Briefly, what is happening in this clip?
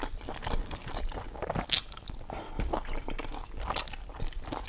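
Close-miked eating: a person biting and chewing pan-fried buns dipped in chili sauce.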